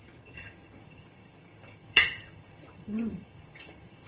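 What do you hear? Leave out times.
A metal spoon clinking and scraping against a ceramic plate of rice, in several separate sharp clinks.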